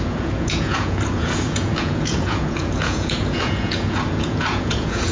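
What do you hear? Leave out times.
Close-miked chewing of stir-fried squid, shrimp and noodles, with irregular small clicks and taps of chopsticks against a glass dish.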